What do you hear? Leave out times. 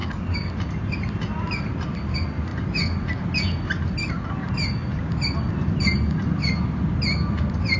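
Outdoor-gym shoulder wheel turned by hand.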